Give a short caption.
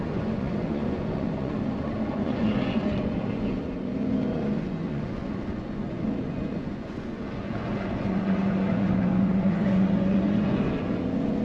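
Dodge Challenger's V8 engine at racing speed.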